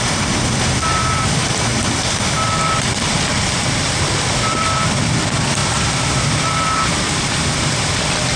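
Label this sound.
beep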